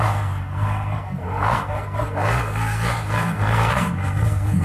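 Trail motorcycle engine revving hard up and down as the bike climbs a steep dirt hill, faint with distance.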